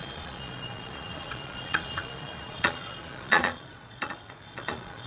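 A few sharp clicks and ticks from a nonstick frying pan of oil heating on the stove, over a steady low hum. The loudest is a short cluster about three and a half seconds in.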